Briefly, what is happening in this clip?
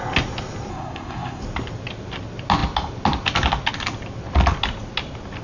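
Typing on a computer keyboard in short bursts with pauses between them.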